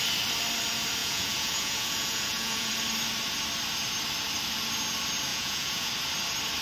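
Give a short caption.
A high-speed electric motor running steadily with a high whine.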